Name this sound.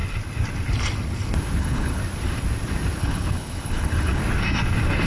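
wind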